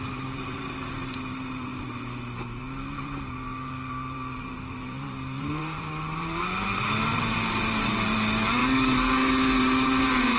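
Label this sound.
snowmobile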